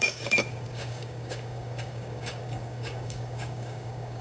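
A steel spoon clinks twice against tableware, each strike ringing briefly. Faint handling and rustling sounds follow over a steady low hum.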